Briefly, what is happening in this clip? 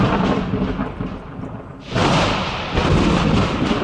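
Thunderstorm at night.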